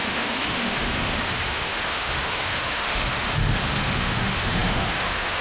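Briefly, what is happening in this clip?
Rolling thunder.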